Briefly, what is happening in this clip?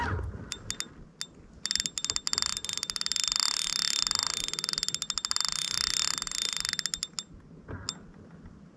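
Fishing reel clicking rapidly in three long runs with short pauses between, the reel working against a large fish on the line.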